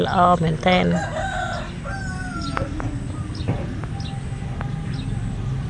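A long drawn-out bird call in the background, starting about half a second in and held for over a second, followed by faint short high chirps and a few light clicks.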